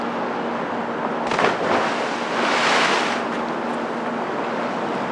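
A cliff jumper hitting the river water below: a dull thump about one and a half seconds in, then about a second of rushing splash, over steady wind and water noise.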